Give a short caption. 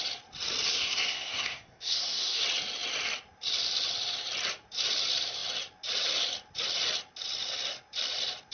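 Wood lathe spinning a spindle while a hand-held turning tool shears into it, a dense hissing cut over the lathe's steady hum.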